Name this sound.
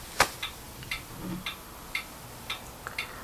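clicking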